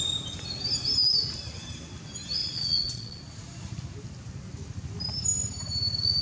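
Wild birds chirping: short, high whistled notes, some gliding, with a burst of calls about half a second in and more near the end, over a steady low rumble.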